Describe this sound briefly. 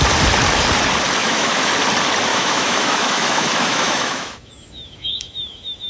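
Small cascade of a forest stream pouring into a pool.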